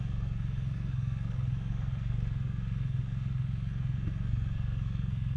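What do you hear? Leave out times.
Can-Am Spyder F3-S's Rotax 1330 inline three-cylinder engine idling steadily.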